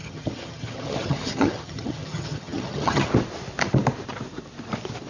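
Hard plastic equipment case being handled and laid flat on a carpet, with a few scattered knocks and clicks, the sharpest about four seconds in, as its latches are worked open.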